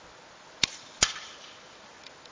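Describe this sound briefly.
An air rifle shot.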